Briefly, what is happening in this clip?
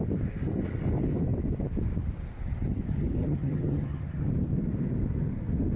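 Wind buffeting an outdoor microphone.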